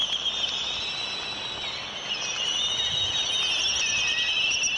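Laysan albatross chick begging while its parent feeds it, a continuous high-pitched trilling squeal that eases slightly about two seconds in, then picks up again.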